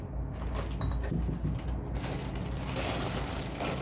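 Rustling and a few light knocks of someone rummaging through items, searching for something. The rustling grows louder and denser about halfway through.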